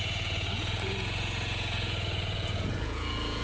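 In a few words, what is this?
engine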